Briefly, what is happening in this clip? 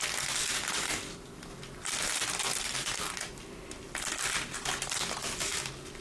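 Small clear plastic bags of diamond-painting drills crinkling as they are handled and turned in the hands, in irregular bursts with short pauses between.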